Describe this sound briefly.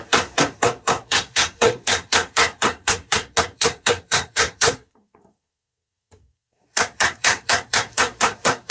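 Hammer peening over a rivet end on a wooden dory's planking, setting the rivet and drawing the planks tight.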